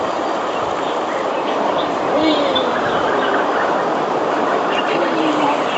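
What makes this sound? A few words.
ambience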